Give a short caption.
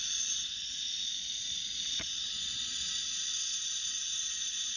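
Zip line trolley pulleys running along the steel cable in a steady high whine, with wind rushing over the microphone.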